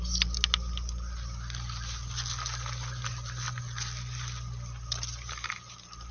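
Riverbed stones and gravel knocking and crunching as they are handled and moved over, with a sharp knock at the start and a few more clicks, over a steady low hum.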